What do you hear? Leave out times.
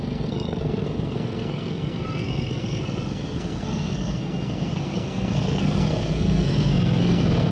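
Street traffic.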